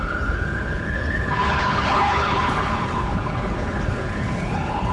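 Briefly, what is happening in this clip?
Emergency vehicle siren wailing.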